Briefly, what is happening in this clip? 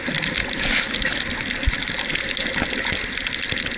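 Underwater recording: a steady crackle of many small, irregular clicks and pops over a low hiss of water against the camera.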